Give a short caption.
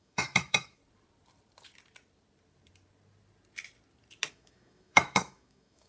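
Kitchen preparation sounds: scattered sharp taps and knocks as eggs are cracked on a ceramic bowl and utensils are set down.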